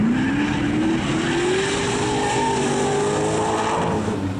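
Rally car's small-block Chevrolet 302 V8 revving hard under acceleration. Its pitch rises over about the first two seconds, then holds high.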